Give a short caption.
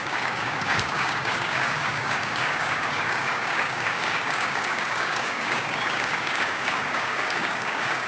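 Large audience applauding steadily, a dense even clapping that holds without letting up.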